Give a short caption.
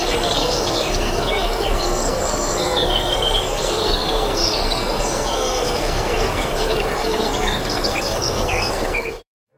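Many small songbirds singing and calling at once, a dense stream of chirps and trills, over steady background noise.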